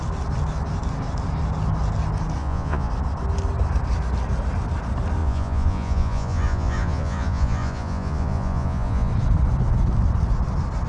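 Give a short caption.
Wet sandpaper (3000 grit) on a foam disc holder, rubbed by hand back and forth over a plastic headlight lens in a steady scrubbing rhythm: the fine refining stage after 2000 grit. Birds call now and then in the background.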